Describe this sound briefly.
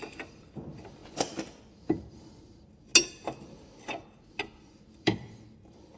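Spanner working the 22 mm nut off a car's lower ball joint.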